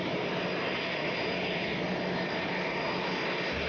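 Turbofan engines of a twin-engine business jet running as it taxis: a steady rushing noise with a thin high whine over it. Near the end it stops and gives way to a low hum.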